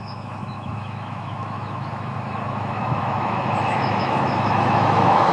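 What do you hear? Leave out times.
Plasser & Theurer 09-32 CSM track tamping machine passing along the rails under its own power.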